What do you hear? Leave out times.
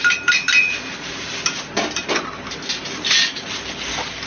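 Metal utensil stirring stew vegetables in a steel cooking pot. A fast run of clinks against the pot.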